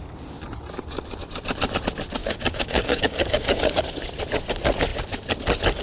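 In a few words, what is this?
scrub brush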